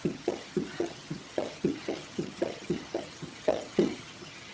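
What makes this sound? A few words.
footsteps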